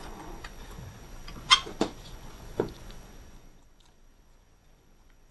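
A few sharp clicks and knocks of tools and plastic and metal engine parts being handled while the coil-pack bracket bolts are started by hand. The loudest click comes about one and a half seconds in.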